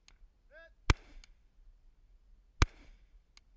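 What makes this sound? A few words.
rifle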